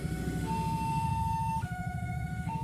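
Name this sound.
crossing siren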